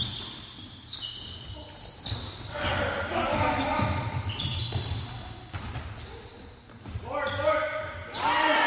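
Basketball dribbled and bouncing on a gym's hardwood floor during play, with players' voices calling out loudest near the end.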